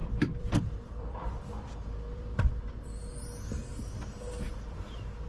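Knocks and clatter of things being moved and put away inside a small camper van's cabin, over a steady low hum. The sharpest knock comes about two seconds in.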